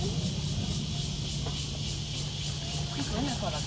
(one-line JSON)
{"title": "Tamsui River, Tamsui Dist., New Taipei City - Sitting in the river", "date": "2015-07-18 06:56:00", "description": "On the river bank, Acoustic wave water, Cicadas cry\nZoom H2n MS+XY", "latitude": "25.17", "longitude": "121.44", "altitude": "10", "timezone": "Asia/Taipei"}